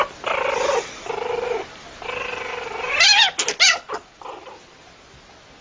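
A young pet's cries during play. First come several drawn-out calls, then a quick run of rising, sharper cries about two and a half to three and a half seconds in, and a few fainter ones after.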